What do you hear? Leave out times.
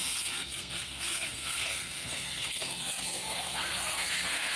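Pressure-washer jet spraying water against a truck's wheels and chassis: a continuous hissing spray that varies in strength.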